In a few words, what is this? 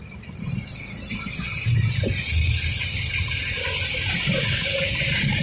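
road traffic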